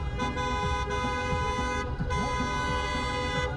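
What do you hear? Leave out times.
Car horns of a wedding convoy honking together, several horns at once forming a steady, dissonant chord over engine and traffic noise. The horns are held almost continuously, with a few brief breaks.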